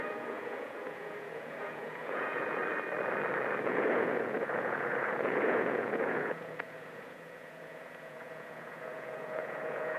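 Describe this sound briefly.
Old newsreel soundtrack.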